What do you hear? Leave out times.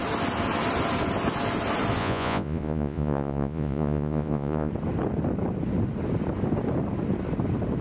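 Loud steady roar of jet engines and ground-vehicle engines on an airfield ramp, with wind on the microphone.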